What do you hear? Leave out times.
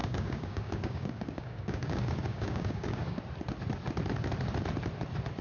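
Aerial fireworks display: shells bursting in quick succession with crackle.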